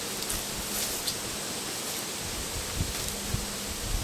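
Steady outdoor hiss with a faint steady hum, a few light taps, and a couple of dull low thumps about three seconds in as a wooden beehive is handled.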